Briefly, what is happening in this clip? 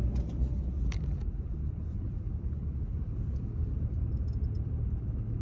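Steady low rumble of a car's road and engine noise heard from inside the cabin while driving.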